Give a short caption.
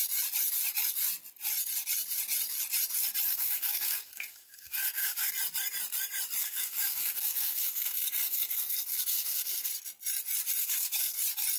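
A steel cleaver blade being sharpened on a whetstone: rapid back-and-forth scraping strokes of steel on stone.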